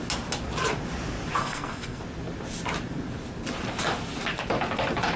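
Paper being handled and rustled at a desk, with scattered light clicks; the clicks and rustles bunch together and are sharpest near the end.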